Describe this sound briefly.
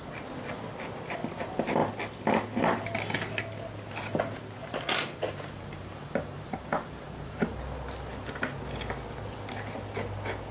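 Scattered light clicks and taps of a screwdriver and small parts being handled on a car amplifier's circuit board, over a faint low hum.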